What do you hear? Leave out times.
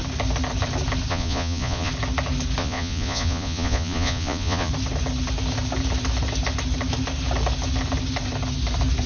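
Food sizzling in a pan: a steady fine crackle with many small ticks, over a low steady hum.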